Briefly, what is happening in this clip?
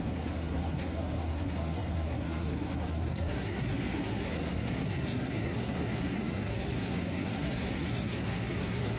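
A John Deere combine harvester running at working speed while it unloads paddy grain through its unloading auger: a loud, steady machinery drone.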